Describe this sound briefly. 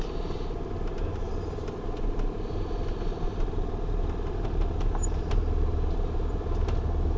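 Steady low rumble inside a moving California Zephyr passenger car as it rolls along the rails, with scattered light clicks and rattles from the car.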